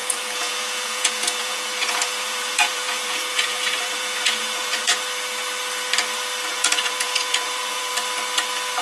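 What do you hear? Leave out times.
Scattered sharp clicks and taps as small LED spot bulbs and metal recessed light fittings are handled and pressed into holes in an oak beam, over a faint steady hum.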